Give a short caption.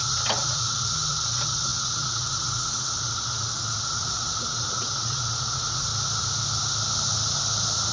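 Scattered light clicks and knocks as a plastic water tank on a Wood-Mizer band sawmill is set onto its mount and its fittings adjusted, over a steady high hiss.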